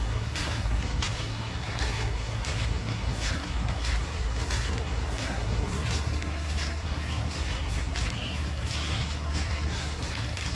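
Footsteps walking on a paved path, a run of light irregular steps over a steady low rumble.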